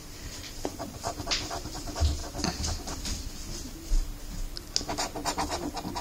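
A coin scratching the coating off a paper scratchcard in short, faint strokes, with a quicker run of strokes near the end.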